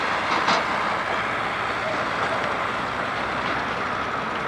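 Diesel engines of a Caterpillar E120B tracked excavator and a Tata dump truck running steadily while the excavator works. A brief sharp knock comes just under a second in.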